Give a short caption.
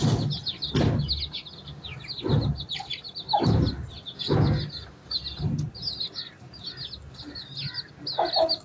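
Chicks peeping almost without pause, quick high notes, with occasional low clucks from the chickens.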